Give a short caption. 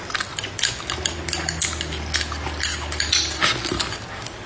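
Eating at a table: utensils clicking and scraping against dishes in many irregular sharp taps, with biting and chewing.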